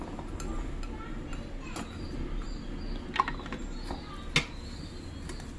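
Peeled garlic cloves dropped one at a time into a blender jar, each landing with a short sharp tap on the steel blade and the jar's bottom, several taps a second or so apart.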